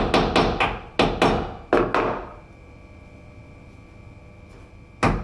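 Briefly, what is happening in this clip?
Hammer blows on the wooden counter, knocking away material to expose the heads of stuck screws for extraction.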